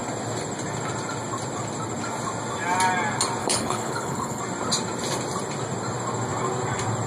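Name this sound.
hand tools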